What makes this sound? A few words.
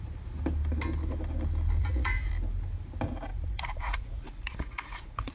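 soldering work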